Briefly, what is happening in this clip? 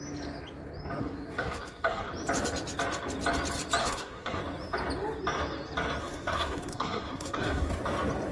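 European goldfinches chirping and twittering.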